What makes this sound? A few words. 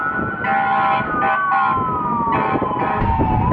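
fire engine siren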